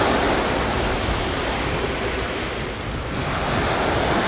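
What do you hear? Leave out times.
Small waves breaking and washing up a pebble beach.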